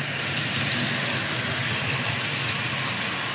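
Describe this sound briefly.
HO-scale Rivarossi streamlined Hudson model locomotive with its old-style cab-mounted motor, pulling passenger cars along the track.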